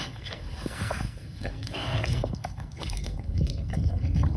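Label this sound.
dog chewing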